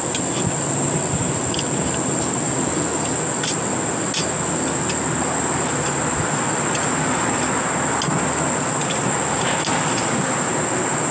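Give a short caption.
Scattered sharp clicks and light taps as wood pellets burning in a small Esbit-type stove are poked and tended, over a faint, steady, high-pitched insect buzz.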